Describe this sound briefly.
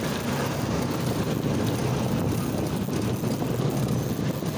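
Road traffic heard from a moving bike.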